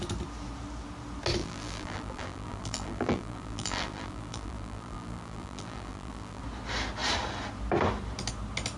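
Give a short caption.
Computer mouse clicks and keyboard keystrokes, sparse and irregular, with a few louder clicks spread through.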